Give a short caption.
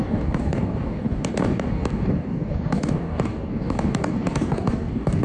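Fireworks bursting in quick succession.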